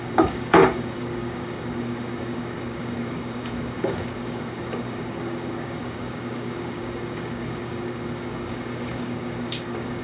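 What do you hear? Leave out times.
Bowie knife stabbing and prying at the tough thermal rubber coating of a dog-training dummy on a wooden bench. A few sharp knocks ring out.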